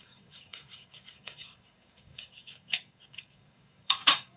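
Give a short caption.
Kitchen knife cutting through a stack of thin, dry samosa pastry sheets on a plate: a run of short, dry scratching strokes.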